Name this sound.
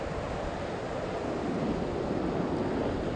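ocean surf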